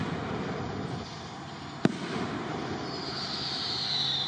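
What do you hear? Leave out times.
Aerial fireworks shells bursting: about a dozen sharp bangs at irregular intervals, with rumble and crackle in between.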